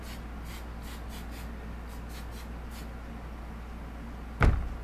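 Aerosol hair spray can sprayed in about ten short spritzes over the first three seconds. A single sharp thump follows about four and a half seconds in.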